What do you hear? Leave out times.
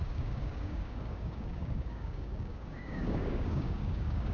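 Wind buffeting the microphone, a steady low rumble, with faint outdoor background noise.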